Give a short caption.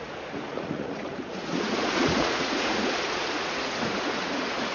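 Wind buffeting the microphone outdoors: a rushing noise that swells and fades in gusts.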